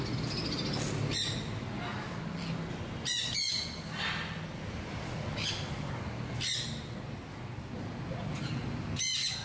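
Caged parrots squawking: several short, harsh calls at irregular intervals, two in quick succession about a third of the way in and another close pair near the end.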